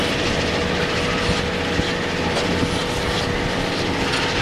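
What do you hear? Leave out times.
Rock crushers running with a steady mechanical hum and constant clatter, mixed with the Cat 345DL excavator's diesel engine working under load as it climbs the stockpile. The engine's low rumble rises and falls in stretches.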